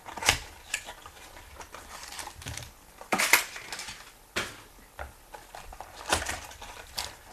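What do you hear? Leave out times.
A sealed trading-card box being unwrapped by hand: plastic shrink-wrap crinkling, with the cardboard box and foil packs rustling and tapping in irregular short bursts.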